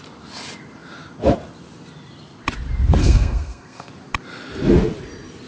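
A shovel digging into loose soil. There is a sharp knock about one and a half seconds in, a rough stretch of scraping and soil being shifted about a second later, and another click and a short scrape near the end.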